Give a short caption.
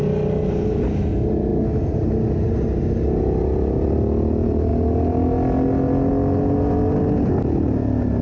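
Motorcycle engine heard from the rider's seat while riding. The revs climb and fall back again and again as the bike accelerates through the gears and slows for the bends.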